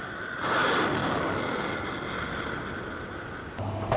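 An S-400 Triumf surface-to-air missile's rocket motor after launch, a broad rushing noise that swells about half a second in and slowly fades as the missile climbs away.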